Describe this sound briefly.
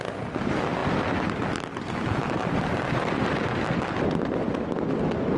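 Dense, continuous crackling and popping of many fireworks and firecrackers going off at once.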